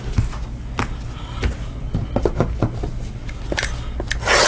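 Trading cards and a cardboard card box being handled on a tabletop mat: scattered light taps and clicks as cards are set down, and a short rustle about four and a half seconds in as the shrink-wrapped box is moved.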